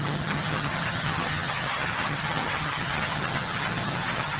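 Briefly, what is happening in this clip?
Rain falling steadily.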